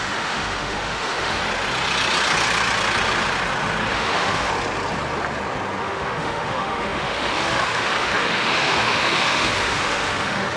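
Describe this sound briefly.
Vintage Toyota Land Cruiser 40-series trucks driving past. Their engine and road noise swells and fades as they go by.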